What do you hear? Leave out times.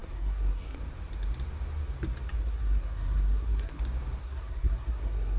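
Computer mouse clicking a few times, several of them quick double-clicks, over a low steady rumble.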